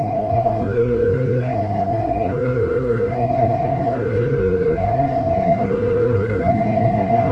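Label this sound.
level crossing alarm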